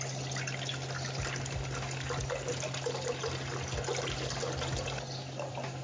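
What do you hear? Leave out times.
Milk being poured in a steady stream from a plastic jug into a wide aluminium pot, splashing into the milk already in it.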